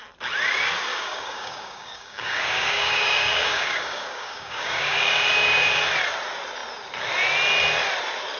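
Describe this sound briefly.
Handheld electric drill boring holes into wooden deck boards.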